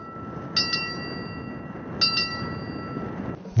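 A small hand-rung bell on a post, ringing the ceremonial last bell for the end of the school year. It is still ringing from an earlier stroke, then is struck twice more about a second and a half apart, each clear, several-toned ring dying away.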